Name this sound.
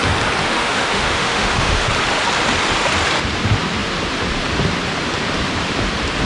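stream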